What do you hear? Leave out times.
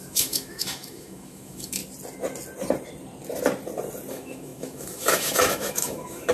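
Kitchen knife slicing okra lengthwise on a plastic chopping board.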